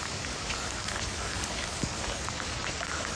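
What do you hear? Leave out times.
Steady rain falling on a wet stone street, with scattered sharp ticks of drops.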